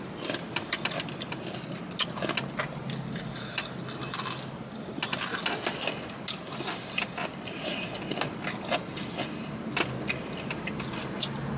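A person eating a fried chicken wing close to the microphone: irregular sharp crunches and mouth clicks from biting and chewing.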